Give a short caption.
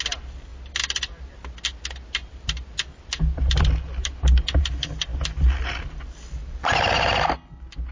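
Airsoft guns firing: scattered sharp clicks of single shots and BB hits.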